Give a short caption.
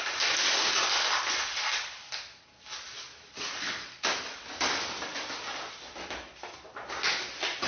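A crumpled sheet of paper being handled and crinkled, in three bouts of crackling rustle with short pauses between.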